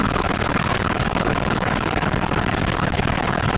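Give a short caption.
Helicopter in flight, heard from inside the cabin: a steady, loud drone of engine and rotor noise that does not change.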